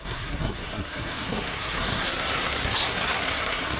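Steady outdoor rumble of a heavy vehicle such as a truck running nearby, starting abruptly just after the start, with a few faint clicks.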